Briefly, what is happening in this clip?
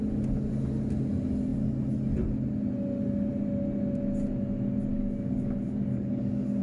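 Kobelco SK250-8 excavator's diesel engine running steadily under working load while the arm and bucket dig wet sand from a ditch, heard from the operator's cab. A higher whine comes and goes several times over the engine note.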